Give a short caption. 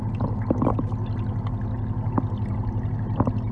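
Muffled underwater sound of a koi pond: a steady low hum with a haze of water noise, broken by a few sharp clicks.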